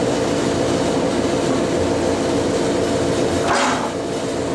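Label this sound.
table saw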